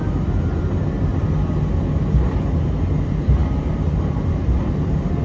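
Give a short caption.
Steady low rumble inside an Airbus A320's cabin as the airliner rolls along the ground after landing, its jet engines running.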